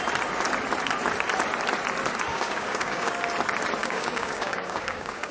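Crowd applauding steadily, a dense patter of many hands clapping, easing off slightly near the end.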